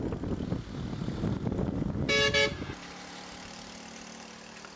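Wind noise buffeting the microphone, with a vehicle horn sounding two short toots in quick succession about two seconds in. After the wind drops, a faint steady low hum remains.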